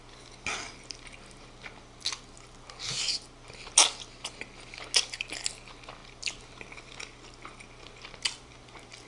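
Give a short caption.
Close-miked chewing and biting of instant noodles, chicken drumstick and sausage: irregular mouth clicks and smacks, over a steady low hum.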